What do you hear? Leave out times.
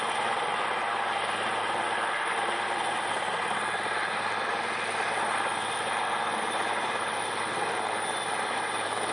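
Twin-turbine Puma-family military transport helicopter hovering and moving slowly at low height close by: a steady, loud mix of rotor beat and a high turbine whine.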